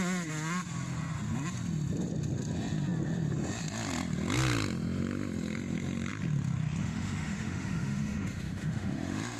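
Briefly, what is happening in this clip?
Dirt-bike engines revving hard as riders race around a grasstrack course, the engine note rising and falling over and over with the throttle.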